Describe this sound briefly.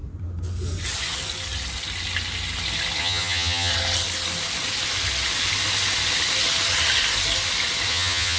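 A whole sea fish frying in hot oil in a wok.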